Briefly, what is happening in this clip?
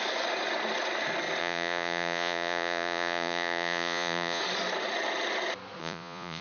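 Leopard bell-knife skiving machine running, its rotating blade shaving down the edge of a shoe-upper piece as it is fed through.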